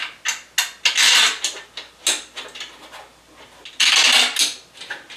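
Metal bolts and the printer's frame parts clicking, clinking and scraping as the large bolts joining the gantry to the base are fitted by hand, with two longer scraping noises, about a second in and again about three and a half seconds in.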